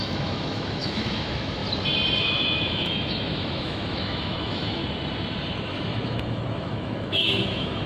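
Steady outdoor city background noise, a hum of distant traffic, with a few short high-pitched sounds about two seconds in and a louder brief one near the end.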